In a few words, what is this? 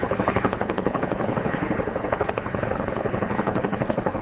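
helicopter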